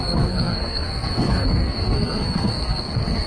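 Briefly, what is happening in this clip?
Ernad Express train wheels running on steel rails with a steady, high-pitched squeal over a rumble and irregular clacks of the wheels.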